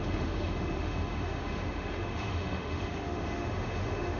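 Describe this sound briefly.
Freight train rolling away over a grade crossing, its low rumble fading steadily.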